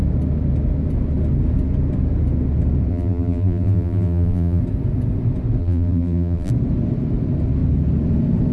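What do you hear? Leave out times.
A car being driven: a steady low engine and road rumble.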